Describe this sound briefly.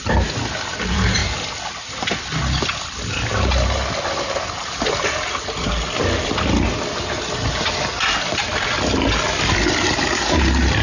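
Water from a hose spraying into a pig pen, with pigs grunting and moving about in the pens.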